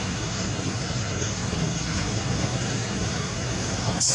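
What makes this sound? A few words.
monkey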